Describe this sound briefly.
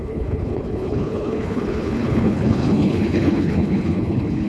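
Bombardier Regio 2N double-deck electric multiple unit running past close by.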